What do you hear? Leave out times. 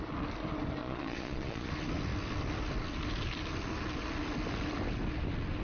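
Mountain bike riding over cobblestones: a continuous rattling rumble of the tyres on the stones and the shaking bike, with wind on the microphone.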